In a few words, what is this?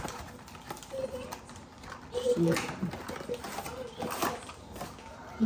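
plastic bag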